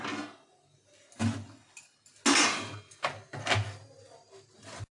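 A handful of short knocks and clatters of things being handled in the kitchen, about six in all, the loudest about two and a half seconds in.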